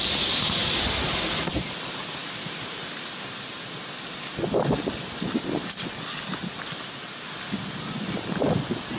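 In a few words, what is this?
leaves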